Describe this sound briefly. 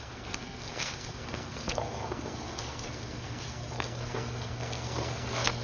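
Soft rustling of robes and light footsteps, picked up close by a clip-on microphone, with scattered small taps and clicks over a steady low hum.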